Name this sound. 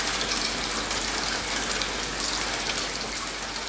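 rain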